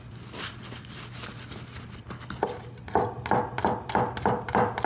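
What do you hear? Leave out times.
Kitchen handling of a sous-vide steak on a wooden cutting board: plastic vacuum-seal bag crinkling, a few knocks on the board.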